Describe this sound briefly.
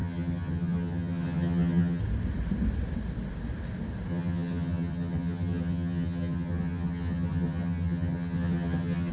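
Steady low rumble of a moving passenger train carriage running along the track, heard from inside the carriage.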